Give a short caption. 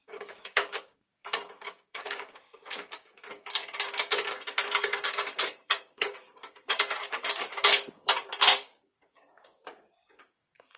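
Close handling noise.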